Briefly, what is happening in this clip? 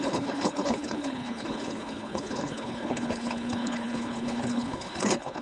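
Crab-boat deck machinery under load.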